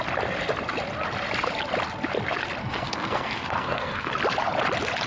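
Feet wading through shallow muddy water, with irregular splashes and sloshes.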